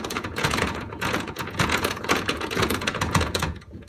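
The metal nail file of a pair of fingernail clippers is being jiggled and twisted inside an arcade coin door's lock, used as a makeshift skeleton key. It makes rapid, irregular clicking and rattling that stops just before the end.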